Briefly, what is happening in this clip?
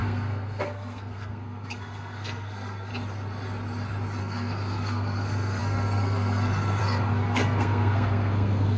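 Raza metal lathe running, its spindle and chuck spinning a small steel part with a steady deep hum.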